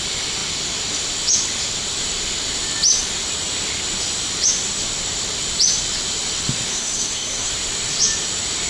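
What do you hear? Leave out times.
Forest ambience: a steady, high insect drone.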